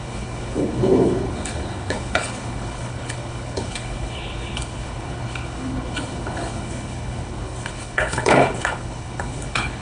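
Pliers working craft wire: scattered small metallic clicks and clinks as the wire is gripped and bent into coils, with a louder clatter of several clicks near the end.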